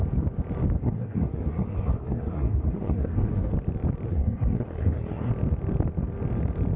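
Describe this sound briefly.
Wind buffeting the microphone over the steady drone of a Honda CT125's air-cooled single-cylinder engine, cruising at a constant speed.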